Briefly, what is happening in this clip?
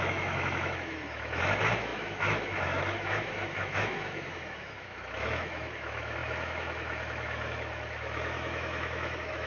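John Deere 5715 tractor's diesel engine running steadily as the tractor is driven and steered.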